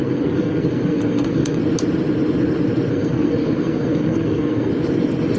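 Steady low background hum, with a few small, light clicks about a second in as a small metal part and a screwdriver are set down on a table.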